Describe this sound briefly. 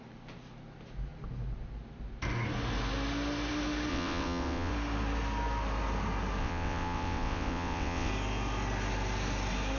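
A few light knocks and taps as a board is handled and marked with a square.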